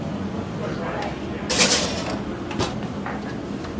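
An oven being loaded: the oven door and rack are handled as a skillet goes in, with a short metal scrape about two seconds in and a click about a second later.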